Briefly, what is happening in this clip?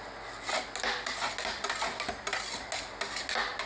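Metal spatula blades chopping and mashing ice cream mixture on the frozen steel pan of an ice cream roll machine.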